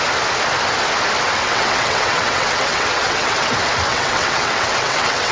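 Large hall audience applauding, a dense, steady clatter of many hands that cuts in abruptly just after the start.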